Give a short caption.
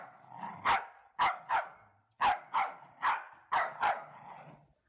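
Dog barking loudly.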